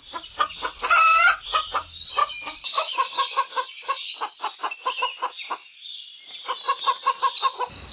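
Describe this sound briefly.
Domestic chickens clucking in quick pulsed calls, over steady high-pitched chirping from small birds.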